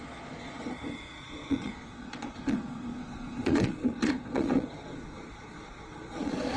Sound effects > Objects / House appliances
COMAv-Samsung Galaxy Smartphone, MCU VCR, Rewinding VHS Tape, Fast to Slow, Eject, After Video Ends Nicholas Judy TDC
A VCR automatically rewinds a vhs tape from fast to slow after video ends, followed by a VHS tape ejecting.